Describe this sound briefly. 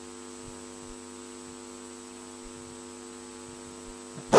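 Steady electrical hum from the church sound system, a buzz of a few fixed tones at odd multiples of the 50 Hz mains frequency.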